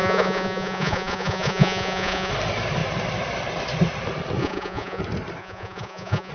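A motor vehicle going by on the road, loudest at first and then fading away, with wind buffeting the microphone and a few soft low knocks.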